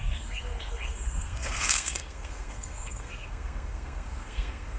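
Outdoor wetland ambience: scattered short bird chirps over a steady low wind rumble on the microphone, with a brief rush of noise about two seconds in.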